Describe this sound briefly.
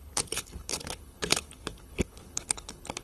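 A metal chisel picking and scraping at crumbly clay and gravel around an embedded crystal, giving many irregular small clicks, crackles and scrapes.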